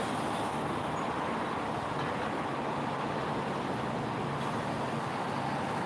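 Steady road traffic noise from cars on a busy street.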